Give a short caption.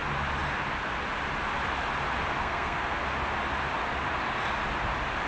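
Steady background roar of road traffic.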